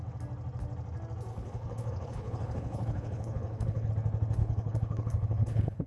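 Yamaha FZ16's single-cylinder four-stroke engine running at idle, a steady rapid low putter that grows louder about two-thirds of the way in, then drops off just before the end with a few clicks.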